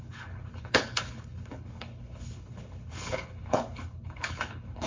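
Wig packaging being handled and opened: scattered rustles and clicks, with a sharp click about a second in and more rustling later on.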